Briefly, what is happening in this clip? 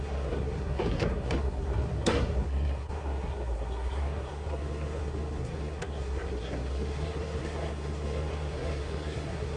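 Heavy diesel construction machinery running steadily.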